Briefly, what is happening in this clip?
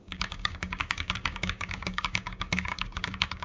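Typing on a GMMK TKL mechanical keyboard with Drop Halo Clear tactile switches.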